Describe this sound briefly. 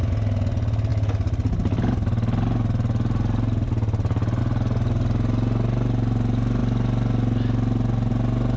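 ATV engine running under way at a steady low speed.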